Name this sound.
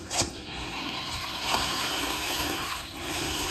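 RC car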